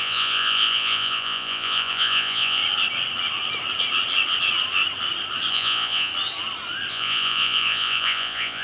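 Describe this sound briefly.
Night chorus of frogs and insects: many frogs calling at once, over steady, high-pitched insect trills.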